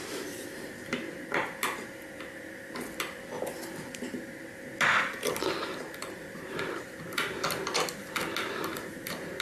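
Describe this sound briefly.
A knife blade prying and scraping at a hard drive's head actuator and magnet: scattered small metallic clicks and scrapes.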